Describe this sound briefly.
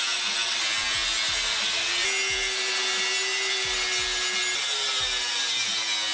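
Angle grinder grinding into a metal bar.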